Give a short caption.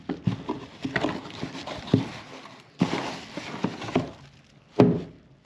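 Crinkling bubble wrap and rustling cardboard as plastic-wrapped chair bundles are handled and pulled from a cardboard box.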